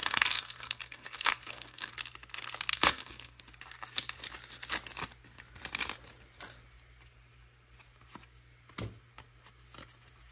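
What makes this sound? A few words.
foil wrapper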